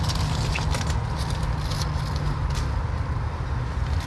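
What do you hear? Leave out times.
Dry grass mulch and dead oleander leaves rustling and crackling in short, scattered scratches as a hand clears them away from the cut stumps, over a steady low rumble.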